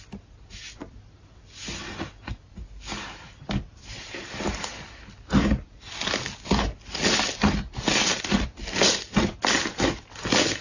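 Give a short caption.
Thick slime squeezed and pressed by hand, crackling and popping with each press.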